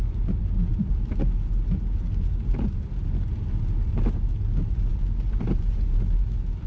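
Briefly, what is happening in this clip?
Ford EcoSport driving in the rain: a steady low road and engine rumble, with scattered sharp ticks of raindrops striking the car.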